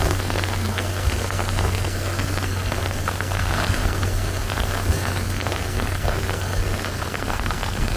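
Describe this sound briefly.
Steady hiss of rain mixed with steam escaping from a C11 tank steam locomotive, over a steady low hum, with a few light clicks.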